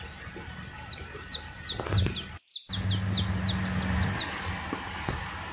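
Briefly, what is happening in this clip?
A wild bird calling.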